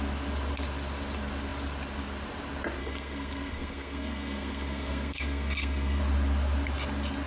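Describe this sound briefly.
Scattered small metallic clicks and scrapes of a flat-blade screwdriver working the screw of a hose clamp.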